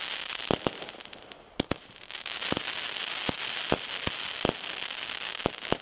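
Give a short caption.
Weco Dare Devil 31-shot, 25 mm firework battery firing.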